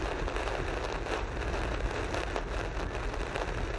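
Heavy rain hitting a moving car and its tyres hissing on a wet road, with a steady low road rumble, heard from inside the car's cabin at about 35 mph.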